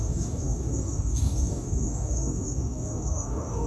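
An insect's steady, high-pitched trill pulsing about three times a second, over a low rumble. A faint, drawn-out pitched call sets in near the end.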